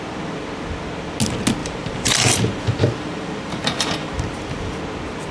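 Acrylic keyboard case pieces (clear acrylic frame strips and bottom plate of an Akko ACR61) clacking against each other as they are lifted apart and handled. A couple of light clicks come first, then a louder clatter about two seconds in, then softer clicks about three and a half seconds in.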